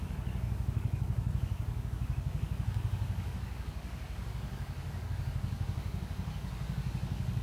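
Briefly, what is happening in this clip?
A low, engine-like rumble that swells and fades.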